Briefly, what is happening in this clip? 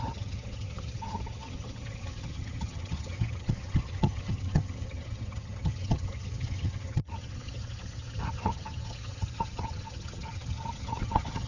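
A stone roller crushing and grinding garlic on a flat grinding stone (sil-nora).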